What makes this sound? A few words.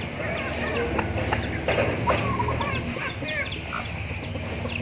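chicken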